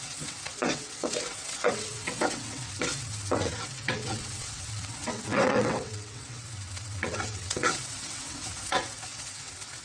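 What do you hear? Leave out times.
Wooden spatula knocking and scraping against a wok as chopped onion and garlic are stirred, over a steady sizzle of the frying.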